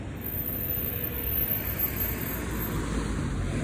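Road traffic: cars passing on the road alongside, a steady rush of tyre and engine noise that grows a little louder about a second in.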